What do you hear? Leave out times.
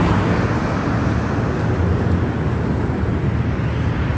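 Road traffic.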